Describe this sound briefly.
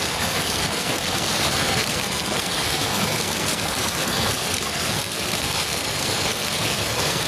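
Heavy hail pelting pavement and parked cars: a dense, steady clatter of hailstones.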